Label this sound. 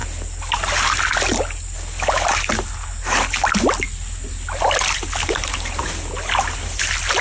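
wading footsteps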